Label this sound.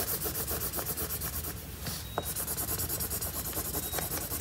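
marker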